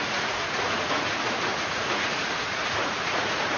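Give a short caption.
Steady rain falling on a corrugated metal roof.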